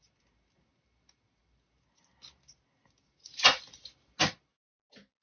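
Handling noise from a black USB charging cable being uncoiled and its plastic plugs fingered: scattered soft rustles and ticks, with a louder rustling clatter about three and a half seconds in and a sharp click just after it.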